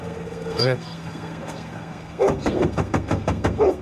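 A rapid series of knuckle knocks on an apartment window, starting a little past halfway through and lasting about a second and a half.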